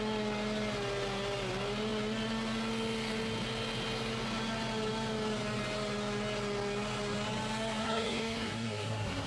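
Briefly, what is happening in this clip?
Loud, steady engine noise with a constant hum.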